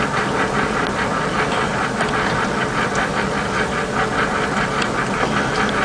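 Cat purring steadily at close range while one cat licks the other's fur, with a fast run of soft ticks from the licking.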